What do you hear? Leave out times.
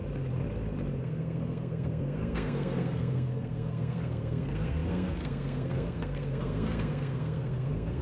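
Jet ski engine running, its pitch rising and falling again and again as the throttle is worked.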